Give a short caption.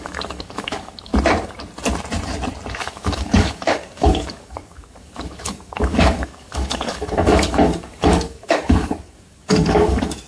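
A spatula stirring and turning chicken pieces through a wet mix of tomatoes, yogurt and spices in a nonstick pot.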